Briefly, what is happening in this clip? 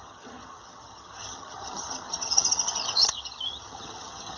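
A Boxer/Border Collie cross dog crunching and chomping on a raw broccoli stalk.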